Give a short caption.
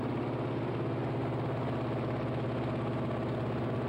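Propeller aircraft engines droning steadily, heard from inside the cabin of a jump plane.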